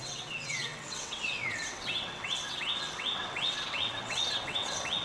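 Wild birds singing: two whistled notes falling in pitch, then a run of about nine quick repeated notes at roughly three a second, with higher chirps from other birds throughout.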